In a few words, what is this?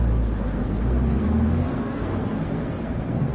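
traffic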